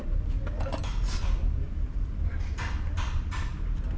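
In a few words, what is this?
hammer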